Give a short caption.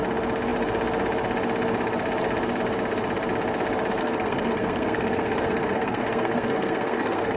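Film projector running: a steady mechanical hum and whirr with a constant pitch that does not change.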